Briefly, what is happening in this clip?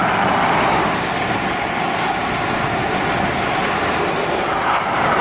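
Continuous road traffic noise from lorries, vans and cars passing on a busy trunk road, mostly tyre and engine noise from the heavy goods vehicles.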